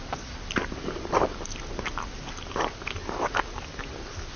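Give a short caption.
Chewing instant noodles close to the microphone, with irregular short mouth clicks and smacks.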